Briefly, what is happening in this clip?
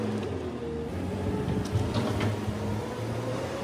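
Diesel engine of a compact wheel loader running steadily as it drives over a slatted barn floor pushing a scraper attachment.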